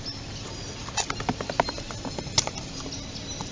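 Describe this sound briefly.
Loose stones and gravel clacking against one another as they are scraped up by gloved hands from a rocky pit floor, in irregular sharp knocks with some a good deal louder than others.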